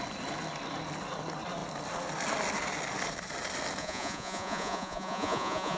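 RC crawler truck's brushed 540 electric motor and gear drive whirring as it drives, with a rough noise of tyres on the ground; the low whine rises a little near the end.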